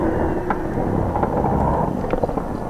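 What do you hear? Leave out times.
Jeep Wrangler Rubicon 4xe driving slowly over a snow-covered dirt track: a steady rumble of tyres and drivetrain, with scattered light knocks.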